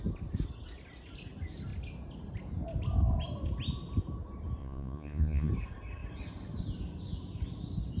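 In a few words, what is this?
dove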